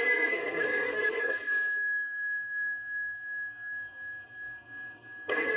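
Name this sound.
telephone bell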